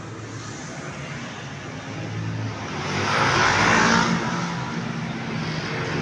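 Street traffic: a steady engine hum, with a vehicle passing close by that swells up and fades, loudest about three and a half seconds in.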